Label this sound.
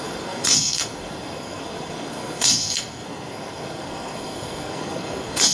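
air rifle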